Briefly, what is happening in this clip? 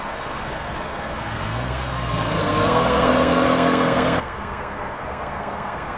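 1970s Waggon Union GT8 eight-axle articulated tram running on street track amid traffic noise.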